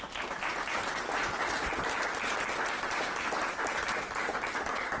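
Audience applauding: dense clapping that starts at once and dies away near the end.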